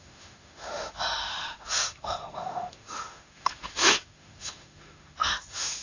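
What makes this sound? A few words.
twigs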